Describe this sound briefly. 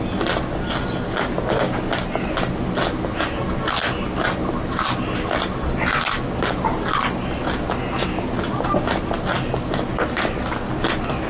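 Raw carrot being bitten and chewed close to the microphone: sharp, crisp crunches at irregular intervals.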